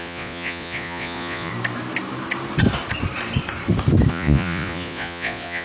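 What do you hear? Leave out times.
Young serama chickens chirping and clucking.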